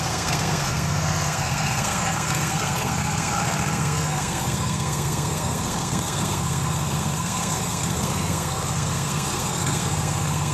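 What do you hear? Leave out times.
An engine running steadily with an even low drone.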